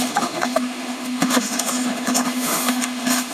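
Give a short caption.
Light clicks, taps and rustles of wires and a small circuit board being handled and pushed into a cylindrical housing.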